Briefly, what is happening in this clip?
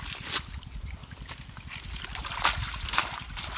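Pond water sloshing and dripping, with irregular small splashes and rustles as a net is dragged by hand through thick water hyacinth. A steady low rumble runs underneath.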